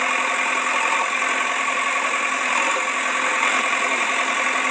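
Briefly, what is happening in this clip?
Engine idling steadily, a vehicle engine sound for the toy tractor and backhoe loader.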